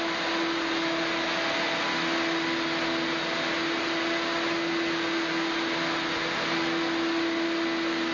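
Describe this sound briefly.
Steady shipboard machinery hum with a loud hiss, the kind of constant drone heard in an aircraft carrier's hangar bay.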